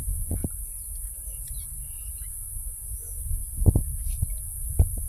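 Steady low rumble with dull low thumps, a few about half a second apart in the second half: walking and handling noise on a handheld phone microphone.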